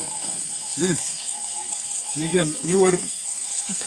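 A steady, high-pitched chorus of insects that runs on without a break.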